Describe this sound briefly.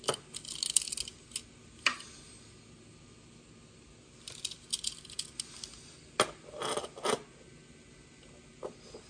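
Scattered clicks, taps and light scrapes of a die-cast toy car being handled and turned over on a wooden tabletop, with a few sharper knocks and brief runs of quick ticking.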